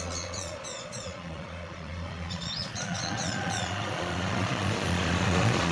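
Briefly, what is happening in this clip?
Road traffic.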